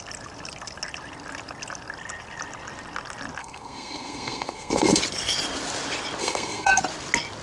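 A thin trickle of liquid poured from a small bottle onto a camping stove, followed by a knock and several sharp metal clinks as a camping pot and lids are set down, the loudest clink about six and a half seconds in.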